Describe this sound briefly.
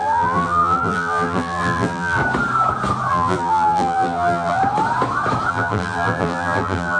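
A vehicle siren wailing.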